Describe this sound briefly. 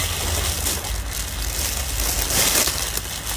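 Clear plastic garment bags crinkling and rustling as clothes are handled.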